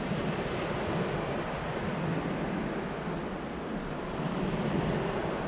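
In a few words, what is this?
ocean waves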